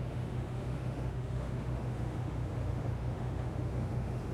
tourist boats generating waves, sound of trains and sirens
the city, the country & me: august 5, 2011
Berlin, Germany, 5 August 2011